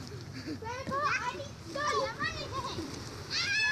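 Children shrieking and yelling in high, excited voices, several short calls in a row, the loudest a long falling squeal near the end.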